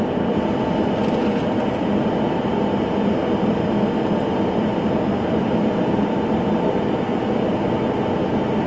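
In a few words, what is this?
jet engine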